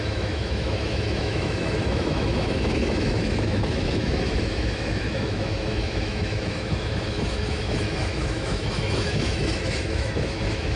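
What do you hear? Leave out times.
Long freight train's cars rolling past, a steady rumble of steel wheels on rail with clicking over the rail joints.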